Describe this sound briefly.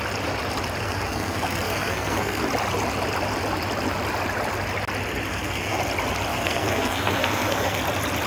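River water running over shallow rapids, a steady rush.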